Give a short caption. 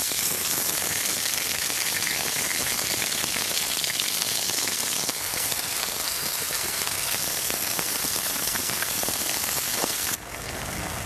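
Steak frying in hot fat in a pan.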